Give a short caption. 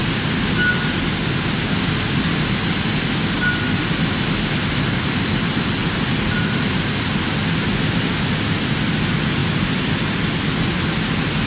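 Copper wire stranding machinery running steadily in a cable factory: an even mechanical din with a constant hum and a thin high whine.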